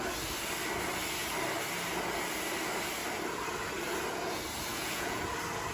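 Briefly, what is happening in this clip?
Hand-held hair dryer running steadily, a loud rush of air with a faint whine, its nozzle blowing through long hair drawn over a round brush.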